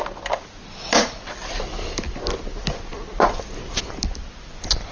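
A hard plastic case being handled and turned over: scattered light knocks and clicks, with one sharp, loud click about a second in.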